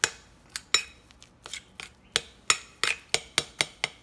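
A spoon clinking against the sides of a glass Pyrex bowl while stirring a chocolate, cocoa and hot-water mixture: about fifteen sharp, irregular clinks.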